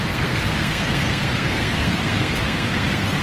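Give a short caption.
Steady outdoor background noise: an even hiss over a low rumble, with no distinct calls or events.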